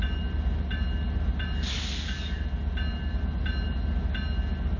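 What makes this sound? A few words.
train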